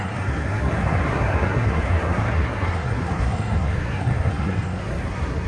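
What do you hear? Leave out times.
Jet airliner's engines running as it moves along the runway.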